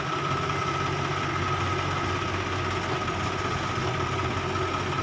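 Diesel engine running steadily at a low, even speed, with a faint steady whine above the hum.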